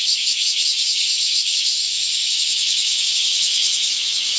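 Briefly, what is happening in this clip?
Chorus of bear cicadas (Cryptotympana facialis, kumazemi), many singing at once in a steady, rapidly pulsing high-pitched buzz.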